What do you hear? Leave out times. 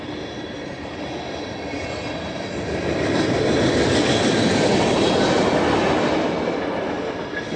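Empty tank cars of a long freight train rolling past, with a steady clickety-clack of wheels over rail joints.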